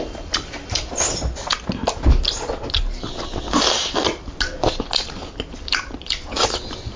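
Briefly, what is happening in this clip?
Close-up eating sounds: a person chewing and biting food.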